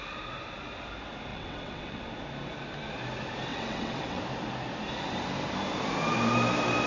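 Multirotor drone's electric motors and propellers starting and spinning up. The whine grows louder and rises in pitch as the drone throttles up toward takeoff.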